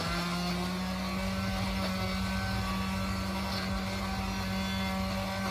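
Electric countertop blender running at full speed, chopping green chillies with salt and oil into a paste: a steady motor whirr with a constant hum.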